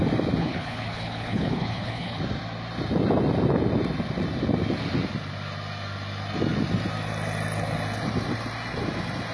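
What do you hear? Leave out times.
Compact tractor's diesel engine running at a steady pitch as it pulls a disc plough through the soil, with irregular louder bursts of wind buffeting the microphone.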